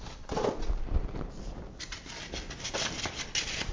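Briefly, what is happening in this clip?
Packing material being handled inside a cardboard shipping box: scraping and rustling of cardboard and styrofoam.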